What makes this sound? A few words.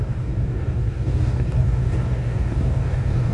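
truck engine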